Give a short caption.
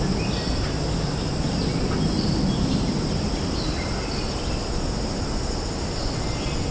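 Outdoor woodland ambience: a steady high-pitched drone of insects.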